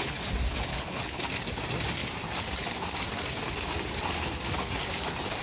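Several horses walking on a gravel path, their hooves crunching and clopping in an uneven patter.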